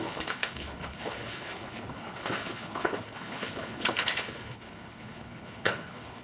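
Fabric rustling and soft handling knocks as a wool overcoat is taken in hand and hung on a coat stand, with one sharp knock about five and a half seconds in.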